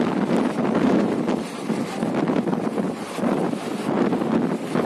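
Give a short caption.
Wind buffeting the microphone at the open window of a moving Indian Railways passenger train, over the train's running noise.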